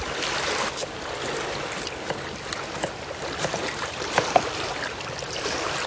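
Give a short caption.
Water running and splashing.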